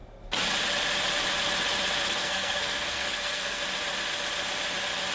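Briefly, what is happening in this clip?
A couple of light clicks.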